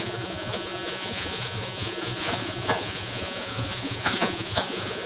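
Diced vegetables and meat sizzling in a nonstick wok as a spatula stirs and tosses them, with a few short scrapes of the spatula about two and a half seconds in and again near the end.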